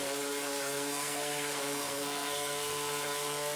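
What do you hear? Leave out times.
Derbi Senda dirt bike engine doing a burnout.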